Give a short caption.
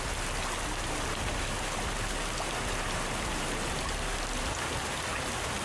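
Steady rain: an even hiss with scattered drops tapping.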